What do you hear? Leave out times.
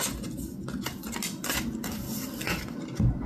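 A deck of tarot cards being handled in the hands, shuffled and pulled out onto the table, giving irregular crisp snaps and flicks of card stock.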